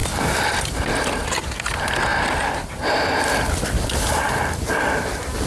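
Wind buffeting the microphone outdoors, a low rumble that comes in uneven gusts, with scattered small clicks and rustles.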